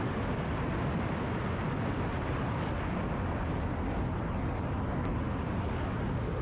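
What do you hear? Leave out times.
Military jet aircraft flying low overhead: a loud, steady jet-engine roar with no break.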